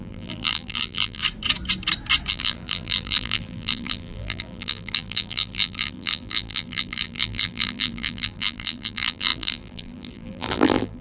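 Utility knife blade scraping along the metal pins of a hybrid amplifier IC module in quick, even strokes, about five a second, followed by a single louder knock near the end.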